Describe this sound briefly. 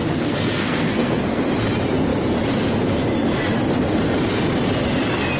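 Double-stack intermodal container train rolling past.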